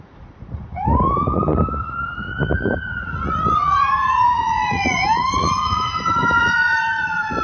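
Siren of an approaching fire department heavy rescue truck, a 2017 Rosenbauer Commander, starting about half a second in and wailing in slow sweeps up and down, with more than one siren tone overlapping.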